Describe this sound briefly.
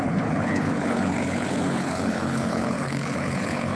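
Several racing go-kart engines running hard around a dirt oval, a continuous high-revving buzz that swells and eases as the pack comes around.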